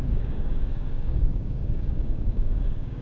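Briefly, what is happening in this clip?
Wind rushing over a handlebar-mounted camera on a motorcycle riding at road speed, mixed with the bike's engine: a loud, steady, low rumble.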